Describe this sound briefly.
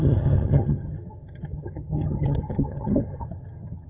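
Underwater sound of a scuba diver's exhaled bubbles.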